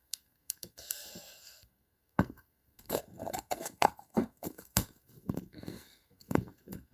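Hand-squished slime being pressed into a small plastic container: a run of small sticky clicks and pops, with a brief hiss about half a second in.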